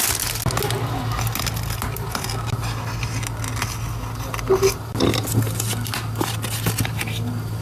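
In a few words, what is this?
plastic packaging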